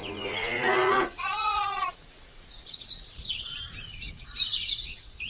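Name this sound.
sheep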